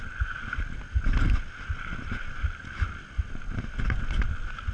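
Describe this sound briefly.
Mountain bike riding fast down dirt singletrack: tyres rumbling over dirt and roots, with frequent knocks and rattles from the bike, wind over the camera microphone, and a steady high buzz.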